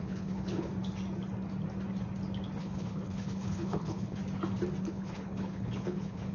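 Spatula scraping cooked ground beef out of a nonstick skillet into a pot of tomato sauce: scattered light scrapes and taps over a steady low hum.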